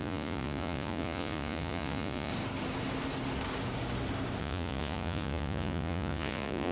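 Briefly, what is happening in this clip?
525 hp whole-tree wood chipper running at full throttle while chipping logs, its heavy diesel engine and cutting head making a loud, steady noise as chips blow out of the discharge chute.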